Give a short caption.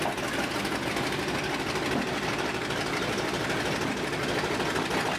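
Engines of WWII tracked armoured vehicles running at low speed in a column, a steady rough engine note.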